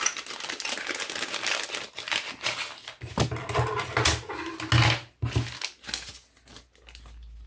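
Small smoked plastic pouch crinkling and rustling as it is handled and opened, in irregular crackles with a sharper crackle about five seconds in.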